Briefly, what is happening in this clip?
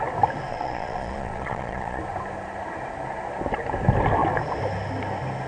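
Scuba diver's regulator breathing underwater.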